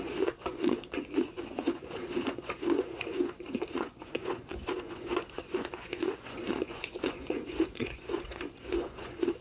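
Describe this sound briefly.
Crunching and chewing of a piece of baked clay pot close to the microphone.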